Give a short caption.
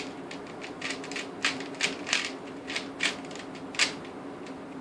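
Plastic 3x3 speed cube turned fast by hand, its layers clicking in quick bursts with short pauses between them: last-layer orientation (OLL) algorithms being executed.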